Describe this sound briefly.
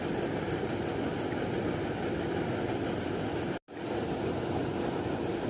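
Jaswant combine harvester running steadily, its engine and threshing machinery droning without a break as it unloads threshed paddy.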